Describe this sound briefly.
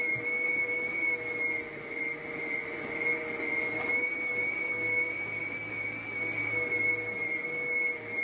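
Arno 600 W planetary stand mixer running at a steady speed, its motor giving a high, even whine as the flat beater churns cooked potatoes into mash.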